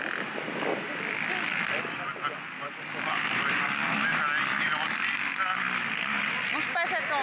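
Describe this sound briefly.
A field of racing quad engines running together on a start grid, a dense continuous engine noise.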